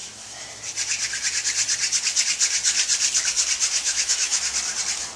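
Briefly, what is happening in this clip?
Hand-drill friction fire: a red osier spindle spun back and forth between the palms, grinding into a cedar hearth board with a fast rubbing rasp.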